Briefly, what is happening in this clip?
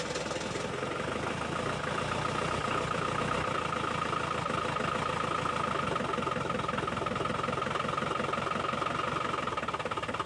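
Land Rover 300Tdi 2.5-litre four-cylinder turbodiesel, freshly rebuilt, idling steadily with a rapid even diesel knock just after a cold start at about minus 15 on the block heater and one glow-plug cycle.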